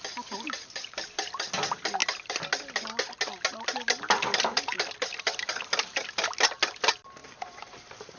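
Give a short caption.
Wire whisk beating raw eggs in a stainless steel bowl.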